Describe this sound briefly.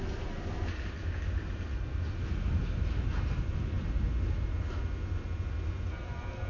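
Stationary Korail Mugunghwa passenger train idling at the platform: a steady low drone with faint steady whining tones above it.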